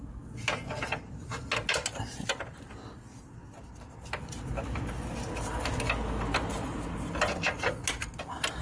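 Hand socket ratchet clicking in short runs, with metal clinks, while working the bolts of a new transmission mount on a Honda Odyssey. A stretch of rubbing and rustling sits between the runs of clicks.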